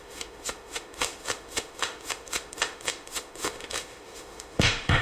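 Tarot cards being shuffled: a quick run of soft card flicks at about four a second, then two sharper slaps of the cards near the end.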